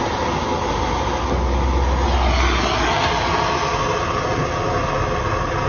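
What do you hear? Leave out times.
Handheld gas blowtorch running steadily with a continuous rushing hiss, its flame held to wadded paper under a charcoal chimney starter to light it.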